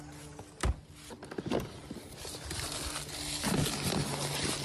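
Camping gear being handled in a motorcycle's hard luggage: a few sharp knocks, two of them close together near the end, over the rustle of a fabric stuff sack being pulled out of the saddlebag.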